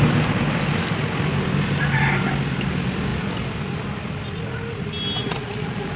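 Tomatoes being swished and rubbed by hand in a steel bowl of water, with light splashing and faint clicks, over a low steady hum. Faint bird chirps sound in the background.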